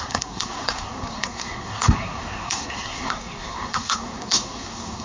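Purple slime being kneaded and poked by hand, giving about a dozen irregular sharp clicks and pops, the loudest with a low thud about two seconds in.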